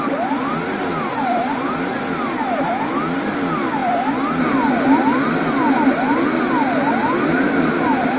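3D printer's stepper motors whining in repeated rising-and-falling pitch glides as the print head speeds up and slows down through its moves, over a steady hiss of machine noise.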